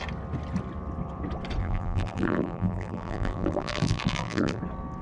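Water lapping against a boat hull, with scattered knocks and rustles as a small yellowtail snapper and its line are handled over the stern. A sharp knock a little after three and a half seconds in is the loudest sound, and a faint steady hum runs underneath.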